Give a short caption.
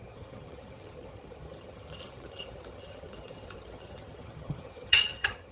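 Steel kitchenware clinking against a stainless steel mixing bowl as chopped ingredients are tipped in from a small steel bowl.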